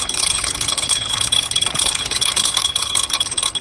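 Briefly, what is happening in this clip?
2012 Kia Soul engine running with a rapid, continuous metallic rattling and clicking from the alternator mount, with a steady high whine underneath. The noise comes from the bottom alternator bolt, which the mechanic found to be the culprit.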